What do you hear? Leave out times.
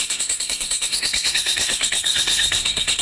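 Lovebird ngekek: a long, unbroken, very rapid high-pitched chattering trill, loud throughout.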